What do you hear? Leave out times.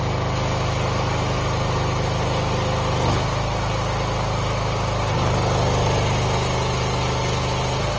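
Small gas engine of a hydraulic log splitter running steadily.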